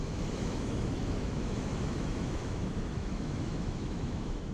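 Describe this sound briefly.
Surf breaking and washing up the beach, with wind buffeting the microphone as a steady low rumble.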